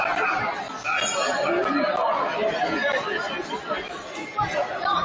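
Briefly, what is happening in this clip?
Spectators' chatter filling a gymnasium.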